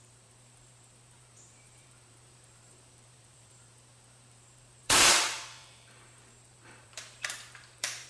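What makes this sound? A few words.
air rifle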